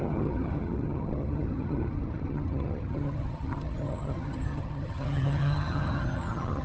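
Street traffic: a steady low rumble of motor vehicles, with one passing a little louder about four and a half to five and a half seconds in.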